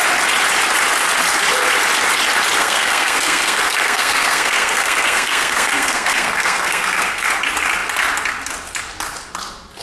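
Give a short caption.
A choir's last chord dies away, and after a short pause an audience applauds.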